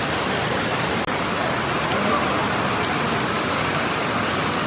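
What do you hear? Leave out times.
Heavy rain falling onto a flooded, water-covered road surface: a steady, dense patter of drops striking standing water.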